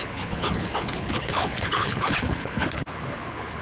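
A dog breathing hard close by in short, irregular puffs, cut off suddenly about three seconds in.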